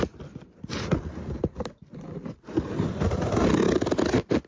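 A cardboard shipping box being opened by hand: loud scraping and ripping of packing tape and cardboard, in short strokes at first, then one longer continuous rip from about two and a half seconds in to near the end.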